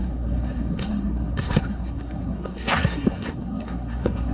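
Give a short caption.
Alaskan Malamute eating waffle pieces off a tile floor: scattered sharp smacks and clicks of its mouth and licking.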